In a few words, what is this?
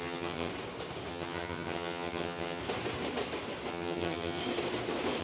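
train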